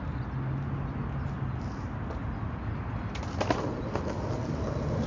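Skateboard rolling toward the camera over rough asphalt from about three seconds in, the rumble of its wheels growing louder, with a sharp clack of the board and more clacks near the end as it hits the curb for the trick.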